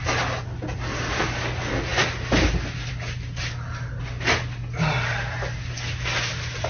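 Light handling noises in a small room: a few scattered clicks and rustles and a dull thump about two and a half seconds in, over a steady low hum.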